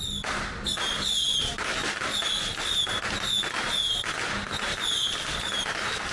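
Outdoor procession din: firecrackers crackling among crowd noise, with a short shrill note repeating about twice a second.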